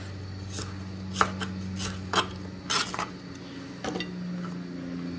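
Kitchen knife chopping asparagus spears on a wooden cutting board: about six separate short chops, irregularly spaced, each stroke cutting through a stalk and knocking the board. A steady low hum runs underneath.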